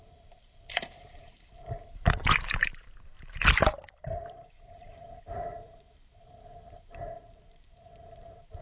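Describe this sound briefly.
Underwater sound picked up through a camera housing.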